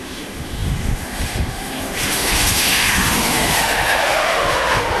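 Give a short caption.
Radio-controlled model airplane's engine at full power on a takeoff run.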